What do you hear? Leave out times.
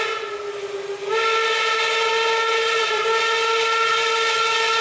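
Steam locomotive whistle: a short blast.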